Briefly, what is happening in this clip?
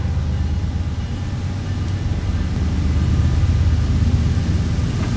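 Diesel freight locomotive's air horn sounding the grade-crossing signal, long, long, short, long.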